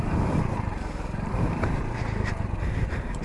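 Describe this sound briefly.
Hero Splendor motorcycle's small single-cylinder four-stroke engine running under load on rough, rocky ground, with the bike knocking and rattling over stones a few times.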